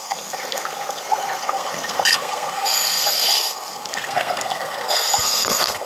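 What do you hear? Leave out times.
A scuba diver's regulator breathing underwater.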